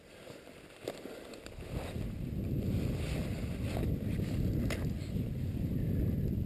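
A hiker's footsteps and the brush scraping as he picks his way down a steep, dry, brushy slope with a trekking pole, heard as a low rumbling rustle on a body-worn microphone. A few sharp clicks stand out, about a second apart.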